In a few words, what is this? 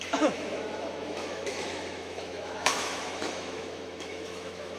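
badminton racket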